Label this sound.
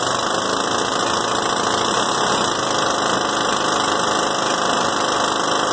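jackhammer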